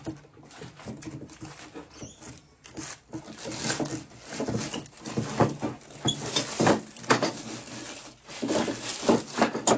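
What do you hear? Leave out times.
Steel bar clamps with wooden handles being loosened and taken off a clamped stack of boards to open a plastic-sheet press.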